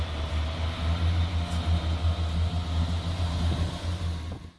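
Class 142 Pacer diesel multiple unit running, a steady low diesel rumble that cuts off suddenly just before the end.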